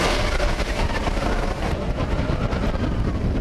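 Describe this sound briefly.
Expedition Everest roller coaster train rolling along its steel track: a steady, loud rumble of wheels on rail.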